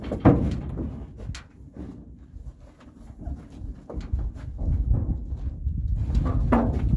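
Horse being tied up in a metal stock trailer: scattered knocks and clanks from the trailer as the horse shifts about, with two brief low voice-like sounds, one about half a second in and one near the end.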